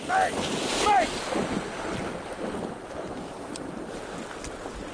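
Wind buffeting the microphone and water splashing as a retriever leaps into the river and swims out to fetch a shot duck. Two short calls about a second apart near the start stand out above the noise.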